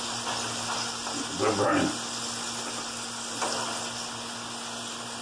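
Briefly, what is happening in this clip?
Food sizzling hard in a frying pan, which the cook says is burning, while a utensil stirs it, with a few sharp clacks of metal on the pan.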